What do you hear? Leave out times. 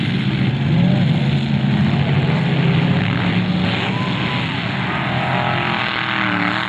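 Several demolition derby cars' engines running and revving together in a loud, steady din.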